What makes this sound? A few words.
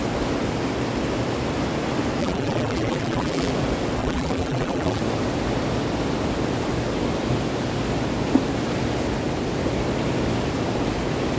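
river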